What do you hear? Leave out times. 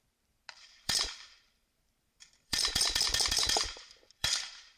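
Rifle gunfire: a few single shots.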